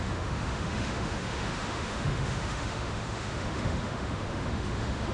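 Ocean surf washing steadily against the rocks of a jetty, with wind rumbling on the microphone.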